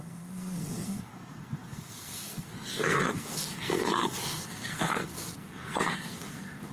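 French bulldog's noisy breathing: a low snore near the start, then four loud rough breaths about a second apart.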